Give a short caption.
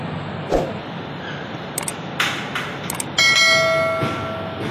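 Conveyor belt running over its idler rollers: a steady rumble.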